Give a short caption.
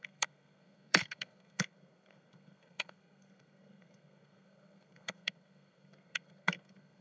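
Irregular keystrokes on a computer keyboard.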